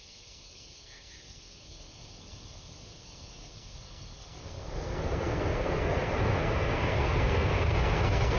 羊稠坑 Yangchoukeng, Luzhu Dist. - For high - speed rail track
For high - speed rail track, Cicada and birds sound, Dog, Chicken cry, The train runs through
Zoom H2n MS+XY
Taoyuan City, Taiwan